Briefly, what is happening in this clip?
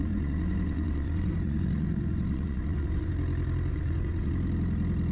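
Sport motorcycle engine idling steadily.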